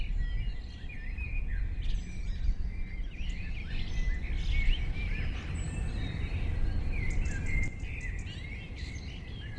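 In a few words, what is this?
birds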